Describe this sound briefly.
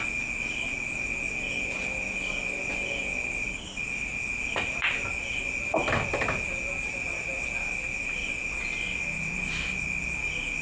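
Crickets trilling steadily throughout, with a faint regular pulse. Sharp clicks of pool balls cut through.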